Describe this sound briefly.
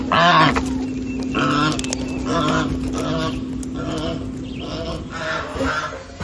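Domestic goose honking over and over, loud pitched calls, among chickens.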